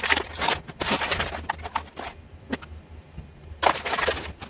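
Rustling of a paper flour bag and scraping of a measuring cup scooping flour out of it to tip into a mesh sieve, in three short bouts of crinkly scrapes.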